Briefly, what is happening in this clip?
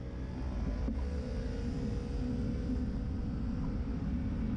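Steady low rumble of wind and road noise on a bicycle-mounted camera's microphone while riding through city traffic, with cars around.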